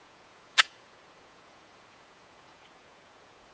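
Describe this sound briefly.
Glock 42 subcompact pistol in .380 ACP firing single shots.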